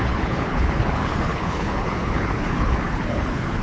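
Road traffic: a steady hum of passing cars along a city road.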